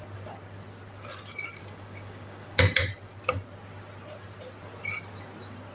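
A slotted metal spoon clinks against the side of an aluminium cooking pot, three quick knocks a little under three seconds in, while vermicelli is stirred into milk. Faint bird chirps come and go behind it.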